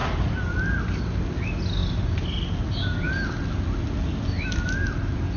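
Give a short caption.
Birds calling outdoors over steady low background noise.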